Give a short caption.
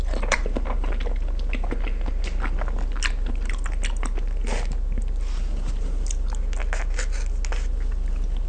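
Close-miked chewing of raw salmon sashimi: wet, sticky mouth sounds with many small smacks and clicks as each slice is bitten and chewed.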